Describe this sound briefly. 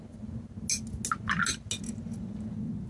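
A few light clicks and clinks from objects being handled on a tabletop, over a faint room hum.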